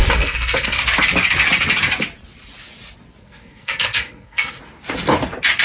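A low thump, then rapid clacking on a computer keyboard for about two seconds, stopping suddenly; after a pause come a few scattered keystroke clicks near the end.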